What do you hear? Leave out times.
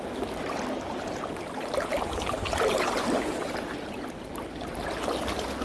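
Clear mountain river running over a stony bed.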